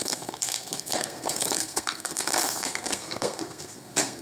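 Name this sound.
card pack wrapper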